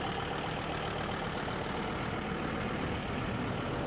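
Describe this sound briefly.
Tractor engine running steadily.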